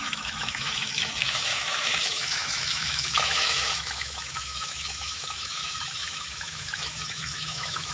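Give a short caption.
Water from a garden hose, fanned out by a hand at its open end, spraying and splashing onto a rock and bare roots.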